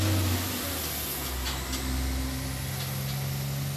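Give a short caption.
Road traffic: a vehicle engine running with a low, steady rumble for the first two-thirds.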